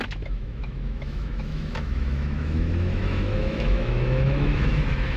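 Turbocharged car engine accelerating with its air intake removed, its pitch rising over a few seconds. The open intake makes the turbo louder.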